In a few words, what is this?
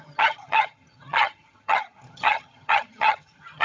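dog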